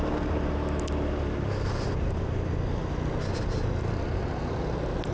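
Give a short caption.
A Honda Beat scooter's 110 cc single-cylinder engine running steadily on the move, under a constant rumble of wind and road noise.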